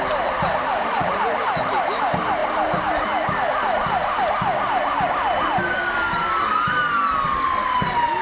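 Fire engine siren sounding a fast yelp, about four sweeps a second, then switching about five and a half seconds in to a slow falling wail, with a second tone rising and falling over it.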